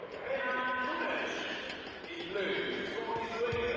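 A man's voice speaking, commentary-like, throughout, with a short dull thump near the end.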